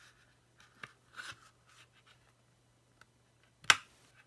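Stiff plastic rugged phone case being pried apart by hand: faint scraping and small clicks, then one sharp snap about four seconds in as a tight-fitting part gives.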